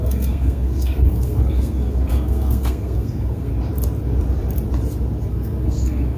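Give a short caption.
Spatula scraping ground meat mixture off a stand mixer's flat beater in a stainless steel bowl: faint soft scrapes and squishes with a few light ticks, over a steady low hum.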